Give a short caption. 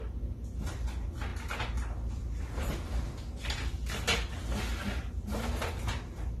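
Large paper-backed wall decal rustling and crinkling in short, irregular rasps as it is held up and smoothed against the wall, with a low steady hum underneath.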